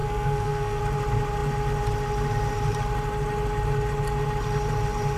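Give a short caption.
Atlas 10-inch metal lathe running under its motor while a center drill in the tailstock is fed into the spinning stock: a steady hum with a whine.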